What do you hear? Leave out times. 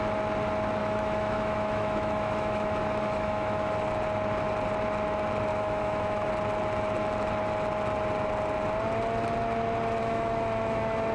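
Maxi Swift RC flying wing's motor and propeller running in flight, heard from the onboard camera as a steady whine over wind rush.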